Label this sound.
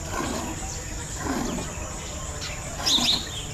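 milking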